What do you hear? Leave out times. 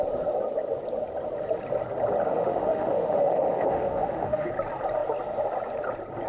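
Muffled underwater sound picked up through a camera housing: scuba divers' exhaled bubbles gurgling over a steady, dull wash of water noise, with irregular low rumbling swells.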